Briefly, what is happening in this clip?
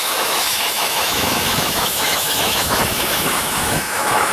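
High-pressure water jet from a pressure-washer spray gun hitting a motorcycle: a steady hiss that shifts a little as the jet moves over the wheels, engine and bodywork.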